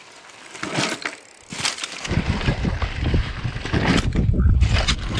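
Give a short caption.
Mountain bike ridden fast down a dirt trail.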